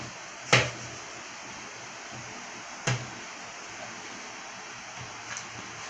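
A baby's hands slapping against a tall white wooden furniture panel as she steadies herself walking along it: two sharp knocks in the first second and a third about three seconds in.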